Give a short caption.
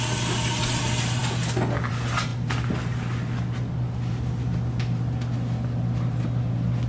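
Kitchen faucet running in a steady stream over hands being washed at a steel sink, over a constant low hum.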